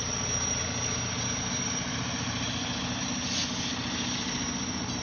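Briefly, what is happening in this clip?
Union Pacific diesel locomotives, the train's rear distributed-power units, passing with their engines running over the rumble of wheels on rail, with a steady high-pitched squeal.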